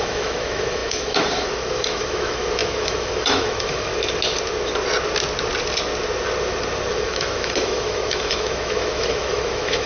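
Irregular light clicks and taps of hard plastic parts and a small wire connector as a camcorder battery plate is connected and fitted back onto the camera body, the sharpest clicks in the first half. A steady faint hum sits underneath.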